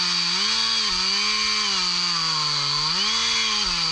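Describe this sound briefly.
Stihl chainsaw cutting through a walnut trunk, the engine's pitch rising and dipping as it bogs under load and recovers.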